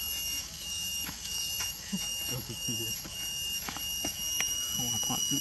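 A steady high-pitched insect drone at two pitches, with faint voices of people talking about halfway through and again near the end, and a few light clicks.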